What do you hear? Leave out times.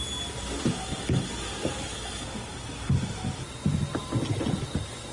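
Steady hiss of coconut packing-line machinery, with a few sharp knocks scattered through.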